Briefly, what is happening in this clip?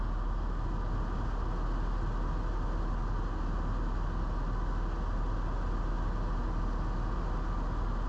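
A helicopter in flight: the steady, unbroken drone of its engine and rotor.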